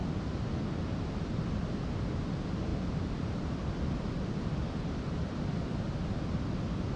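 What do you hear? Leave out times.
Single-engine piston aircraft engine idling on the ground with the propeller turning, a steady, even rumble and rush that does not change.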